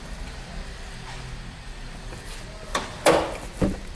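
A pickup's hood being opened: a click, then a loud clunk about three seconds in as the latch lets go and the hood is lifted, and another click just before the end. The truck is a 2015 GMC Sierra 1500.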